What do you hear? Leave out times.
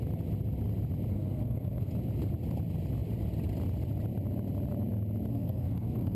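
Motorcycle engines running at low speed in slow stop-and-go traffic: a steady, loud, low rumble from the camera bike and the cruisers packed around it. The engine note shifts a few times as the throttle is worked.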